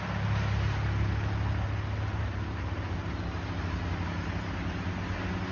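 A distant engine droning steadily in a low hum, over an even background hiss.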